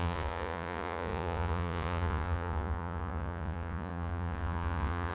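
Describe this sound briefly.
Wind rush and low rumble from riding a scooter through city streets.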